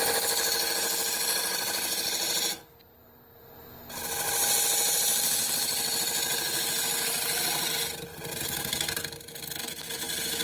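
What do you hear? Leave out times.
Turning gouge cutting into the face of a wooden platter spinning on a lathe, roughing out the interior.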